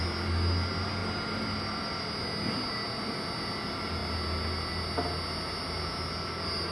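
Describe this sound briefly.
Old microwave-oven fan driven by a 0.5 hp three-phase electric motor on a frequency inverter, running steadily with a constant hum and rush of air. Its pitch shifts slightly as the PID controller varies the fan speed to hold the ball's height.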